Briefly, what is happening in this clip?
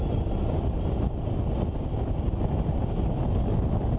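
Steady rush of wind and driving noise from a moving vehicle on a wet road, a deep unbroken rumble with a faint engine hum underneath.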